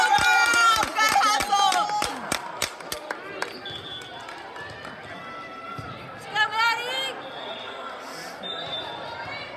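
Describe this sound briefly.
Players and spectators calling out and cheering in a big gym.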